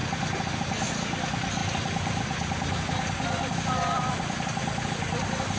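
Truck engine idling: a steady low rumble with an even, fast pulsing buzz over it.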